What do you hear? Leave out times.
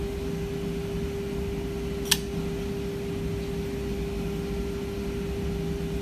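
Sharp clicks of a Kubey KU236I liner lock folding knife as it is flipped open and closed on its ceramic ball-bearing pivot.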